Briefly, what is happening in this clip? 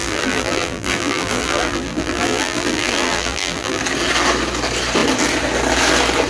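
Latex twisting balloons squeaking and rubbing against each other as they are twisted and locked together into a balloon shape, an irregular run of squeaks and scratchy rubbing with sharp squeals here and there.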